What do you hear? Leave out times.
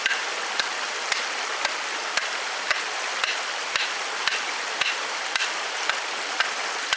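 Wooden baton striking the spine of a TOPS Tom Brown Tracker knife, driving the blade down through a dry driftwood log to split it (batoning).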